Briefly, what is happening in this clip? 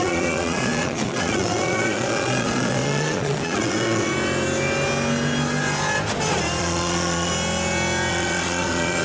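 Classic Camaro drag car accelerating at full throttle.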